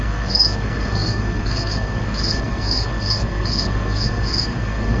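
A cricket chirping: short high-pitched chirps, about two a second, over a faint steady high tone.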